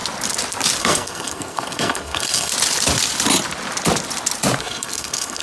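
Ice axe picks and crampon points striking waterfall ice in a series of sharp strikes, roughly two a second. The ice is slightly melted and soft, like sherbet, so the tools bite in easily.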